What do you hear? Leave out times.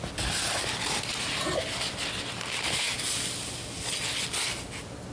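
Irregular rustling and scraping kitchen handling sounds.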